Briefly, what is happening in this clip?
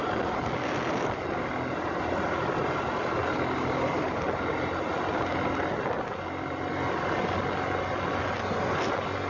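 Motorcycle engine running while riding, with steady wind and road noise; the engine's pitch shifts up and down with speed.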